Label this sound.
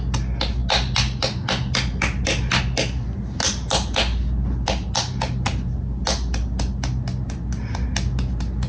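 clicking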